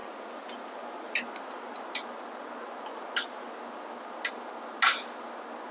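About six sharp, scattered metal clicks, the loudest near the end: a hex key and small 3 mm bolts being handled as the bash guard is unbolted.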